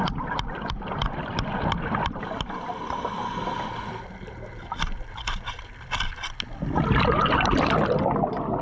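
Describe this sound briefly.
Scuba regulator breathing underwater.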